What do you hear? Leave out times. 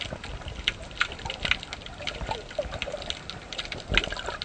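Water bubbling and trickling, with many small clicks throughout and a few louder gurgling surges.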